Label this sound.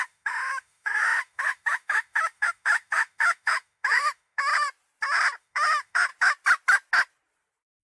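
junglefowl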